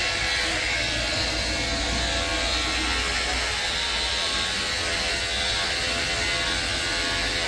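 Electric hair clippers running steadily during a haircut.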